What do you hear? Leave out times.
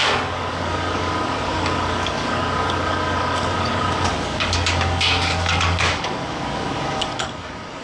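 Workshop power-tool noise.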